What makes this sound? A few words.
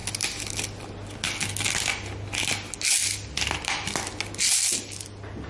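pepper grinder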